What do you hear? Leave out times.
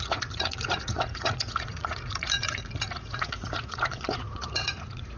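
A dog lapping liquid from a ceramic dish: a fast run of wet tongue clicks and slurps.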